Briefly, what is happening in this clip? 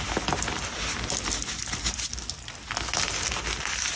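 Pieces of chalk being bitten and chewed close to the microphone.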